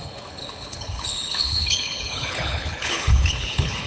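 Badminton doubles rally: players' shoes squeaking on the court floor and feet thudding in quick footwork. The loudest thud comes a little past three seconds in.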